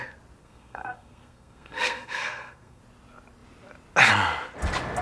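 A man breathing out in a few short, breathy huffs about a second apart, the last one voiced and falling in pitch. Just before the end a low steady background hum comes in.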